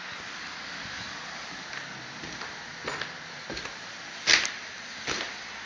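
Footsteps on a debris-strewn floor: four sharp steps, the loudest about halfway through, over a steady hiss.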